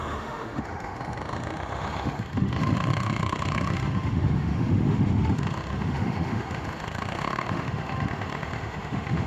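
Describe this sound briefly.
Diesel tractor engines running, a front-end loader tractor working soil and loading a trolley.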